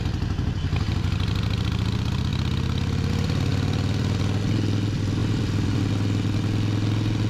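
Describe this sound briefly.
Harley-Davidson Forty-Eight XL1200X's 1200 cc V-twin running through a Vance & Hines full exhaust system, its note dipping and rising with the throttle.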